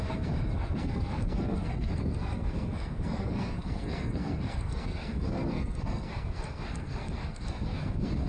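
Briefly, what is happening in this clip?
Wind noise on the microphone, with a small multiplier fishing reel being wound in by hand, its gears giving a faint, fast ticking.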